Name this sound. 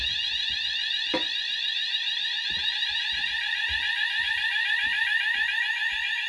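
fire alarm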